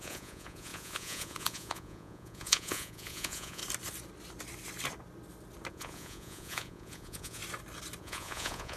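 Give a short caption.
Old paper documents being handled: sheets rustling and crinkling as they are picked up, fanned through and laid back down, with paper rubbing on paper.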